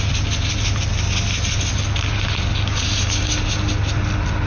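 A small plastic vanilla powder sachet crinkling and being tapped as its powder is shaken out onto flour: a run of light rustling ticks, thicker at the start and again about three seconds in, over a steady low hum.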